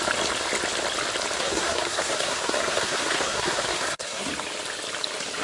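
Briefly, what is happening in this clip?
Food frying in oil in a pan.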